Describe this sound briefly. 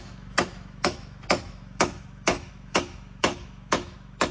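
Hammer driving nails into the timber rafter framing of a porch roof.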